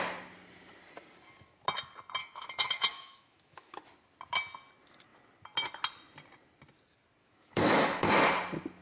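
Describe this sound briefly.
A hammer striking a socket used as a driver to press a ball bearing into an aluminium water pump housing. The blows come in short rapid flurries and single taps with pauses between, some with a metallic ring. The bearing is wrapped in thin shim stock to make up for a slightly oversized bore and give it an interference fit.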